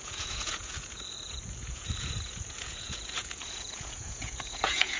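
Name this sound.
crickets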